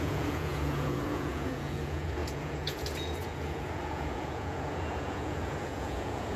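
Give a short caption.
A steady low rumble.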